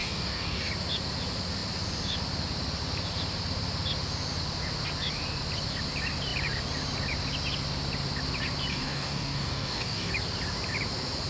Taomi Ln., Puli Township, Taiwan - Early morning
Early morning, Bird calls
Zoom H2n MS+XY